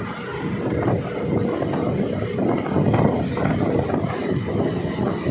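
Wind buffeting the microphone of a motorcycle in motion, with the bike's engine and road noise underneath.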